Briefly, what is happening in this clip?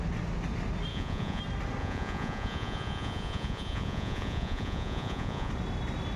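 Congested city traffic at a crawl: engines of trucks, motorcycles and auto-rickshaws running with a steady low rumble.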